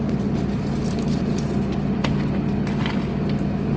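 Steady low kitchen background hum with a few faint scattered ticks and crackles.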